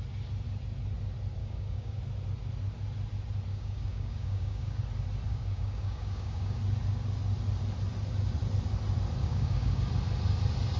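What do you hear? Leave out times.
GE diesel freight locomotives approaching on a CSX line, their engine rumble growing steadily louder.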